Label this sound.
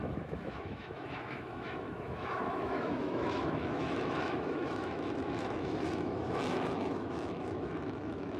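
jet aircraft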